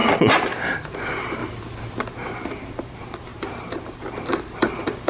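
A few faint, scattered metal clicks and ticks as a nut and washer are fitted by hand onto the threaded end of a tire stud, over a low steady hum. A short vocal sound comes near the start.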